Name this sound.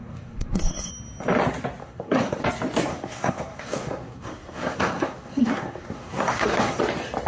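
paper bag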